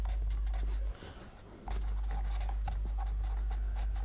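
Pen writing on paper: faint short scratchy strokes over a steady low electrical hum, which drops out briefly a little past a second in.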